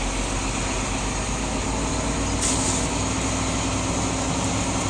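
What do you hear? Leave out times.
Engine of a delivery vehicle heard from inside its cab while driving along a dirt track.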